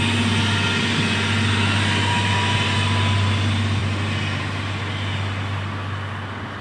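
Diesel railcar running steadily: a low, even engine drone under a rushing noise, growing a little quieter near the end.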